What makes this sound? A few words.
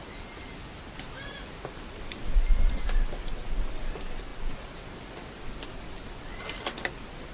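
hand tools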